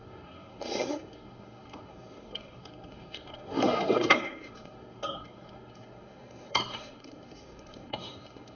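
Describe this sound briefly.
Metal spoon and fork clinking and scraping against a ceramic plate during eating, in scattered short strokes.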